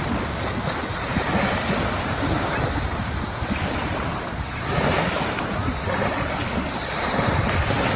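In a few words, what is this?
ocean waves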